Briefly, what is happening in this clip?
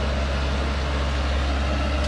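Heavily loaded log truck's engine running steadily under load as it crawls up a muddy slope, a low, even hum with no change in pace.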